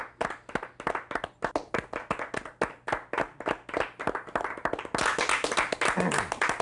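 A small group of people clapping their hands, uneven separate claps that swell into fuller, louder applause about five seconds in.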